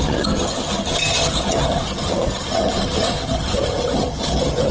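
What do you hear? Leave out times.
Rubber-gloved hand rubbing and scraping against wires and components inside a Commodore PET's monitor chassis, with scattered small clicks and taps as a loose coil lead is worked back into place.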